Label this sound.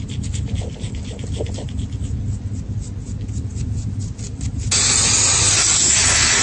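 lathe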